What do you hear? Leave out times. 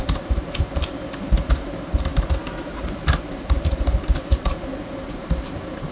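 Typing on a computer keyboard: faint, irregular keystrokes over a steady hum.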